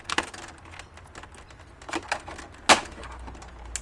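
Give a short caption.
Scattered sharp clicks and knocks of screwdrivers and the plastic casing of an HP all-in-one PC being handled.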